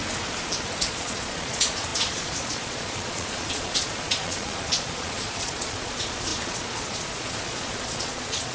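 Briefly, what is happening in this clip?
Steady rain falling on a patio: an even hiss with many sharp ticks of single drops striking the surface.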